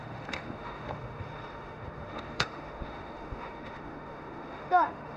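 Steady outdoor background noise with a few light clicks and one sharp click nearly two and a half seconds in, then a brief vocal sound near the end.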